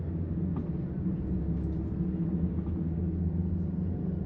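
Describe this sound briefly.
A road vehicle's engine running steadily under load while climbing, heard from inside the cabin, with road noise.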